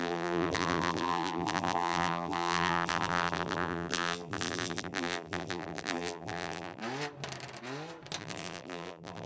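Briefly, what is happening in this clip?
BMW M car exhausts revved hard again and again, the pitch swinging up and down, with rapid pops and crackles on the overrun.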